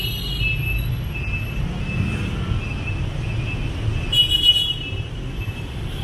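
Steady low rumble of street traffic, with one brief high-pitched tone about four seconds in.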